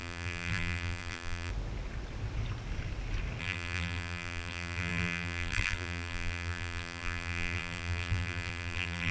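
Kayak paddle strokes: the blades dip and splash in the water every second or two over a low rumble of wind on the microphone. A single sharp knock sounds a little past the middle.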